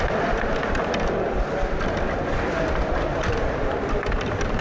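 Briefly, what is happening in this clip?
Rod table hockey game in play: sharp plastic clicks and clacks of the puck, figures and rods.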